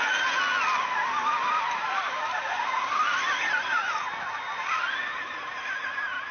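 Electric motor and gear whine of a scale RC crawler truck, its pitch rising and falling with the throttle as it climbs the dirt trail, fading over the last few seconds as the truck drives away.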